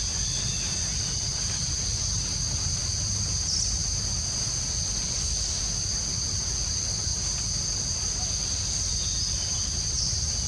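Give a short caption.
Steady chorus of insects trilling on two high pitches without a break, over a constant low rumble.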